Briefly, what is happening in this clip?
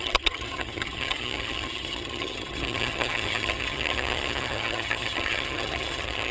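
Wind rushing over the microphone and tyre noise of a bicycle riding along a country lane that turns from tarmac to gravel.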